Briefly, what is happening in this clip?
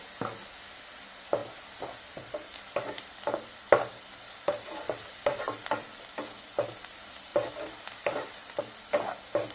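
Chopped onions sizzling in hot oil in a nonstick kadai, now turning translucent.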